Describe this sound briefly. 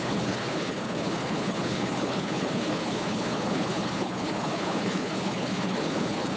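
Cessna 152's four-cylinder Lycoming engine and propeller running steadily in flight, heard from inside the cabin together with the rush of air noise.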